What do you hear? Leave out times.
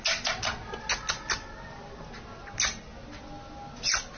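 Indian ringneck parakeet making short, sharp high-pitched squeaks and clicks.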